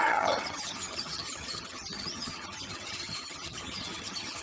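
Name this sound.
roe deer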